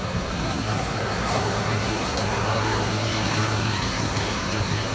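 Road traffic noise with a steady low engine hum running under it, and a brief high hiss about one and a half seconds in.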